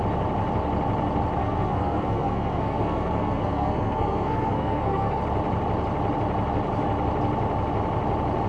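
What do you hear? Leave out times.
Caterpillar C9 diesel engine of a 2004 Neoplan AN459 articulated bus running steadily, heard from inside at the back of the bus, with a steady high whine over its low drone.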